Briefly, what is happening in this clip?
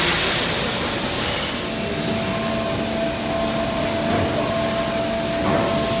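Tire-plant machinery.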